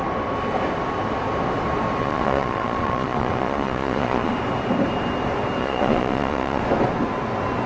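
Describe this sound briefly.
Meitetsu 200 series electric train (Mitsubishi GTO-VVVF) heard from inside a passenger car while running at speed. Steady running noise with faint rail-joint clicks and a thin whine that slowly falls in pitch.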